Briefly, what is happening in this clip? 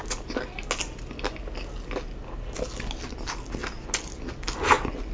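A person chewing and biting White Castle slider burgers and French fries close to the microphone: irregular mouth smacks and clicks.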